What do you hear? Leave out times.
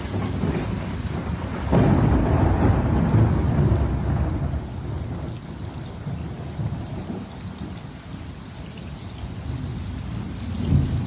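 Steady rain falling, with thunder rumbling again and again.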